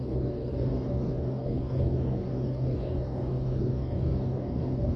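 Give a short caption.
Light high-wing aircraft's engine and propeller droning steadily in flight, heard loud from inside the cabin.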